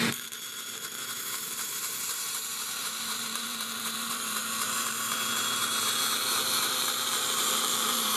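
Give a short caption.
A bandsaw starts up and runs with a steady hum.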